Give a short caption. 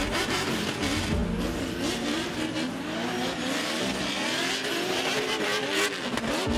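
Drift car engine revving hard, its pitch swinging rapidly up and down as the driver works the throttle through a slide, with tyres squealing.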